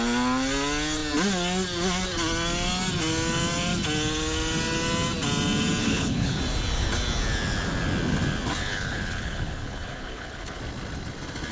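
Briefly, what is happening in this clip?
Single-cylinder two-stroke engine of a 2023 Sherco 125 Factory supermoto pulling hard through the gears.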